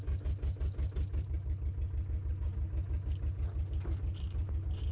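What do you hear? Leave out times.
The Kaiser X4 spider excavator's diesel engine running steadily at idle, a regular low chug.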